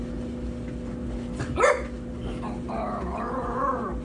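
A puppy barking during rough play: one sharp bark about two seconds in, then a drawn-out whining yap near the end.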